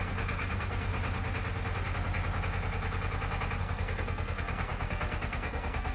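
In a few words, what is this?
tractor engine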